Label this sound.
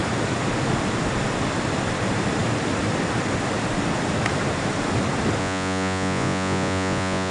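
rain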